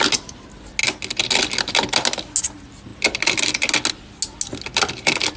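Polished mookaite jasper flat stones clicking against each other as a hand rummages through a plastic bin and picks them out: irregular clusters of sharp clicks.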